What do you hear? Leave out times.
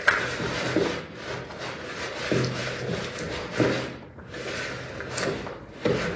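A spoon stirring a stiff mix of oats, peanuts, M&Ms and raisins coated in melted peanut butter in a plastic mixing bowl.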